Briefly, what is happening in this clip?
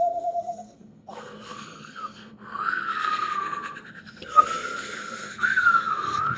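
A person whistling single wavering notes that slide up and down, breathy.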